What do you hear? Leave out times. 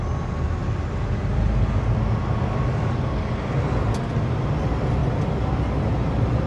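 A semi truck's diesel engine running, with tyre and road noise, heard from inside the cab as the truck rolls slowly. The low engine noise holds steady throughout.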